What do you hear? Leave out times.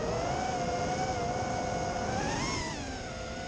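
FPV racing quadcopter's brushless motors and propellers whining, the pitch rising and falling with throttle changes.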